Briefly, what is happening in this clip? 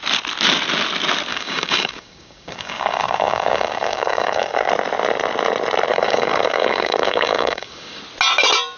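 A paper oatmeal pouch crinkling as it is handled.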